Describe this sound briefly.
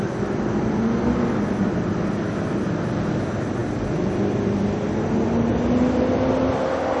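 A motor engine running steadily, its pitch drifting slowly up and down.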